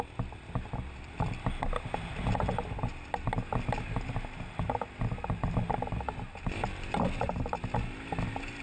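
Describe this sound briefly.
BMW adventure motorcycle's engine running as it rides up a rough gravel track, with frequent knocks and rattles from the bike over the rocky surface.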